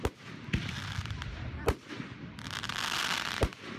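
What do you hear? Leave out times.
Fireworks display with aerial shells bursting: about seven sharp bangs at irregular spacing.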